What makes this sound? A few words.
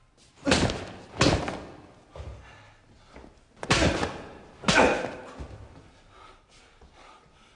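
punches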